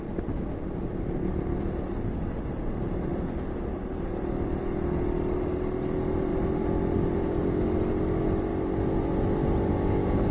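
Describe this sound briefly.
Very loud wind noise buffeting a helmet-mounted microphone at riding speed, over a motorcycle engine running steadily.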